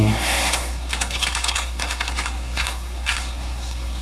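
Computer keyboard keys tapped in short irregular runs of clicks as editor commands are typed, with a brief hum of voice right at the start.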